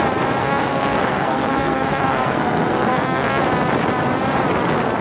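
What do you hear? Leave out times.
Parrot Disco fixed-wing drone's electric motor and rear pusher propeller whining steadily in flight, its pitch drifting gently up and down, over a steady rushing noise.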